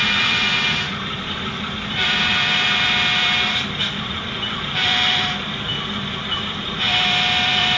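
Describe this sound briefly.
Tsunami sound decoder in an HO-scale BNSF GE C44-9W model locomotive, playing a GE FDL-16 diesel engine running steadily under four horn blasts: long, long, short, long.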